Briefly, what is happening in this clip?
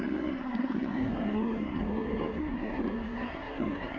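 Yamaha YZ250 two-stroke dirt bike engine being ridden hard, its pitch rising and falling over and over with the throttle and gear changes.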